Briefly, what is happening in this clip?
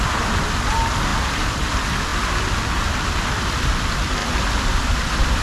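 Fountain jets splashing steadily into a lake, an even hiss of falling water, over a low rumble of wind.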